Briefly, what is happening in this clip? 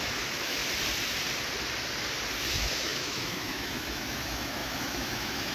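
Small woodland waterfall pouring over a rock ledge into a shallow pool: a steady rush of falling water that swells slightly now and then.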